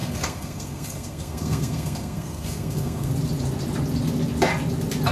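Sambal sizzling in a wok on a gas burner, with a few light spoon taps, about half a second in and twice near the end, as sliced onion is scraped in from a plate.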